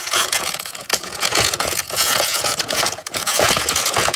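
Clear plastic blister tray crackling and crinkling in the hands, with a string of sharp clicks and pops as accessories are pushed out of their moulded slots.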